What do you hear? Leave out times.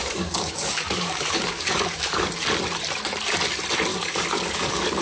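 Water gushing and splashing steadily as a submerged Nidec brushless 18–24 V pump throws a strong jet from its outlet pipe back into a plastic basin.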